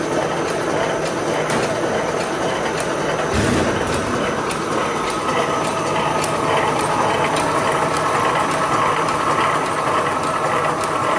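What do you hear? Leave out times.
Electric wire mesh welding machine running.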